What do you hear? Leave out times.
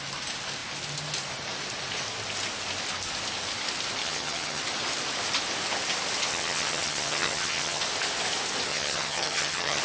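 Hail and heavy rain pelting down onto the ground, cars and the wooden balcony railing, a steady downpour dotted with many sharp clicks of stones striking.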